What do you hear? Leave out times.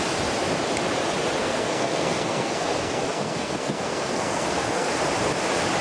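Atlantic Ocean surf breaking on a sandy beach.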